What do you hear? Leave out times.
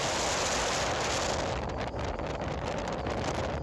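A 4x4 driving on a paved road: a steady engine and tyre rumble, with wind buffeting the camera microphone.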